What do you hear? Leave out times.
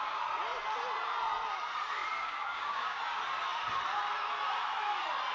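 A crowd of young spectators chattering and calling out, many voices overlapping into a steady, loud babble with occasional whoops.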